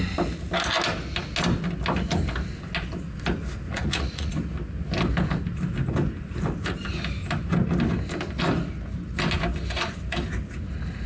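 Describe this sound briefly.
Metal clicking and clanking of hand tools and a body bolt as it is worked into a misaligned body-to-pan bolt hole.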